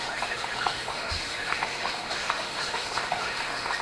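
Pot of pork kimchi stew boiling on medium heat: a steady bubbling with many small pops.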